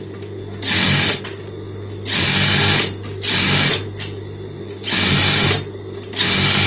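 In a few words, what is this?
sewing machine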